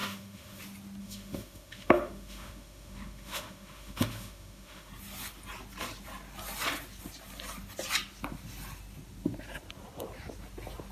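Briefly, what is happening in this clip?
Two cats wrestling inside a cardboard box: irregular bumps, knocks and scratches of paws and bodies against the cardboard.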